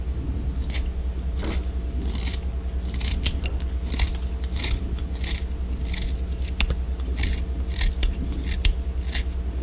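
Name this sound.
knife scraping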